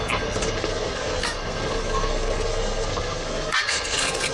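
Mince, vegetables and crushed tomatoes sizzling in a pot on high heat, with a couple of light knocks. Near the end comes a quick cluster of sharp metallic clicks and tearing as the ring-pull lid is pulled off a tin of crushed tomatoes.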